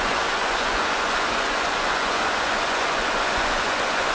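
Steady rushing of running water, like a stream, with no pitch to it.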